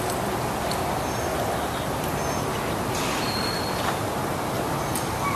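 Steady background hiss with a few faint, short bird chirps scattered through it.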